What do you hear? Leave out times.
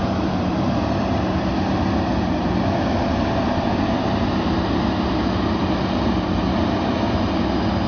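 A JCB 3DX Super backhoe loader's diesel engine runs under load as the backhoe arm digs, its note shifting as the hydraulics work, with a few brief knocks.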